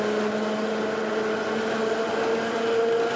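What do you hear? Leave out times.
Motors and gearing of a Sydney single-deck electric suburban train ('Red Rattler') heard from inside the carriage, whining with a pitch that rises slowly and steadily as the train gathers speed. Sharp clicks and knocks from the wheels and running gear come through now and then.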